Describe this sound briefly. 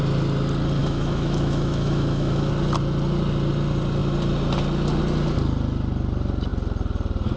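Can-Am Outlander Pro HD7 ATV engine running at low speed.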